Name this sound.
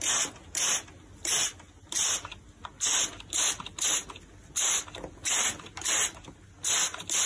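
bird bath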